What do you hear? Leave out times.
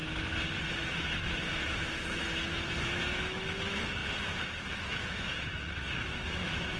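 Motorcycle engine heard from the rider's seat under heavy wind rush.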